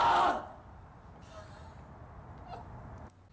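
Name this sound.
shout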